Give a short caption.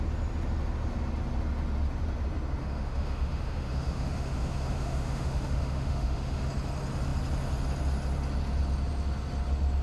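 A 2004 Blue Bird 3800 school bus's DT466E inline-six diesel running at road speed, heard from inside the cab as a steady low drone mixed with road noise.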